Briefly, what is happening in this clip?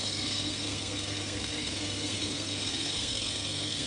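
Wood lathe spinning a wooden bowl blank while a hand-held chisel cuts into it, giving a steady hissing scrape of shavings over the hum of the machine.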